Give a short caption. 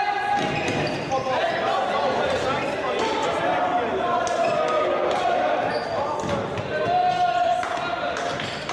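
Floorball game in a large, echoing sports hall: players' voices calling and shouting across the court, with scattered sharp knocks of sticks hitting the plastic ball.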